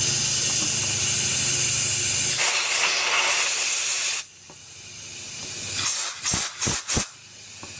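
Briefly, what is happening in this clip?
Compressed-air blow gun hissing through the fuel and air passages of a Honda Shadow 1100 carburetor, drying out carburetor cleaner with the trigger only barely pulled.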